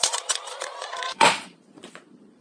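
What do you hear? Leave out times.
Hand chisel cutting into a wooden mortise.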